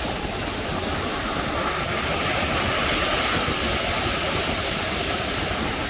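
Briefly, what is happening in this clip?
Ocean surf breaking and washing up a sandy beach: a continuous rush of water that swells and eases with the waves.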